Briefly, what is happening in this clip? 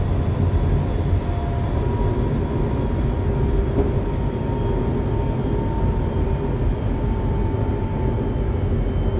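Semboku Rapid Railway 5000 series electric train, which has Hitachi GTO-VVVF drive, running between stations, heard from inside a passenger car. A steady rumble of wheels and running gear is joined by a faint whine that slowly falls in pitch.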